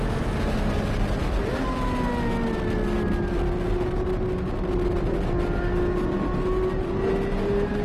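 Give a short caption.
Sports car engine being driven hard on a race track.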